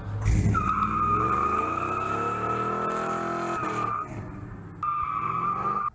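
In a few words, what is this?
tire squeal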